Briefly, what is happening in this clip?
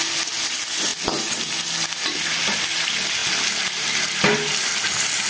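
Sago grubs (palm weevil larvae) sizzling in hot oil in a wok while a metal spatula stirs them, with a few sharp scrapes and taps of the spatula on the pan.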